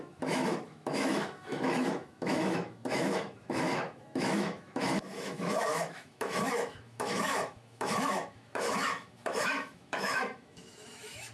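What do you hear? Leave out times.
Flat hand file rasping across a small metal piece clamped in a vise.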